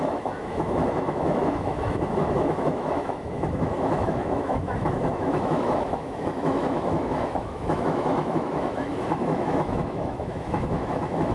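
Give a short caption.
WDG3A diesel locomotive with an ALCO 16-cylinder engine passing at speed with a passenger train.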